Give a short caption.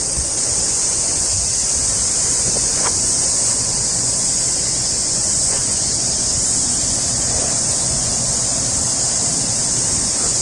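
Steady high-pitched insect chorus, a continuous shrill drone without a break, with a couple of faint ticks.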